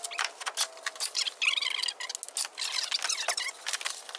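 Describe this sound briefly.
Manufactured stone siding panels being handled and fitted against a wall: scattered clicks, taps and light clatters, some sharp.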